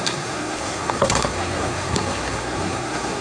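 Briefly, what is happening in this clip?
Close-up eating sounds of a fried mujair (tilapia) meal with rice and sambal matah eaten by hand.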